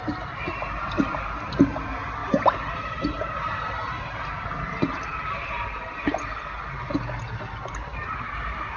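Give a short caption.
Butane gas can discharging under soapy water in a plastic bucket, bubbling the gas through to build up foam.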